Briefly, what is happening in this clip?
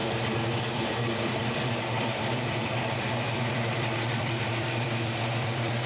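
1972 Pontiac GTO's Pontiac V8 idling steadily.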